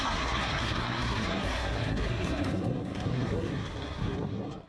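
Semi truck's diesel engine running as the tractor-trailer drives through deep snow, a steady low drone that fades about halfway through as the truck moves off, and cuts off just before the end.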